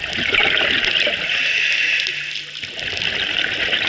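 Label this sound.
diver bubbles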